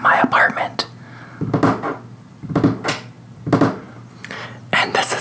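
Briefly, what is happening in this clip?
Whispered speech close to the microphone in an ASMR style, in short phrases broken by brief pauses.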